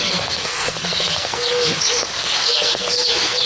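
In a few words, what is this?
birds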